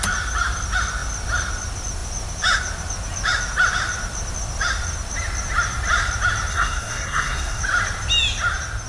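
Birds calling repeatedly in short notes, one call near the end sliding down in pitch, over a faint steady low hum.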